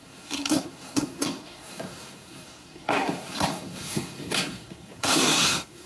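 Stainless-steel mixer-grinder jar holding whole chillies, shallots, garlic and ginger being handled: two bunches of sharp clinks and knocks, then a short loud rush of noise about half a second long near the end.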